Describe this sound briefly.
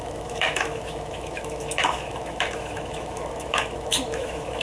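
A person eating instant ramen noodles with a fork from a plastic bowl: wet slurping and chewing with irregular short smacks and clicks, over a faint steady hum.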